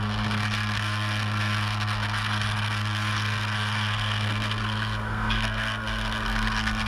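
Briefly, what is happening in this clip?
Brushless electric motor and propeller of an RC MX2 aerobatic model plane, heard close up from a camera mounted on the plane, running with a steady buzzing tone.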